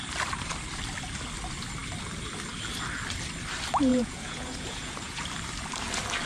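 Water trickling and running, with scattered small splashes and knocks, and a brief voice about three and a half seconds in.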